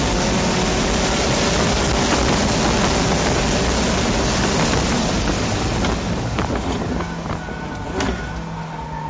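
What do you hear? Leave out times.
McLaren 675LT Spider's twin-turbo V8 heard from the open cockpit with heavy wind rush, pulling hard at high speed.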